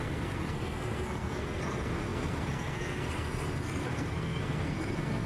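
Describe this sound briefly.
Street traffic noise of motor scooters and cars running close by, with a steady low rumble of wind on the microphone of a moving bicycle.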